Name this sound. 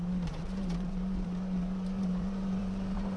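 truck engine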